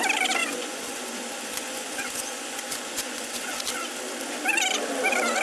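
Plastic courier packaging rustling and crinkling as it is handled and opened, in scattered crackles, louder near the end.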